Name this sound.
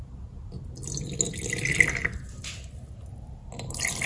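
pouring water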